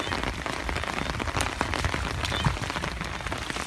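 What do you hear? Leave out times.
Steady rain falling on a field.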